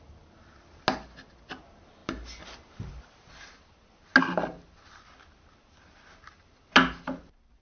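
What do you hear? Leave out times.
Hand-tool work on a workpiece.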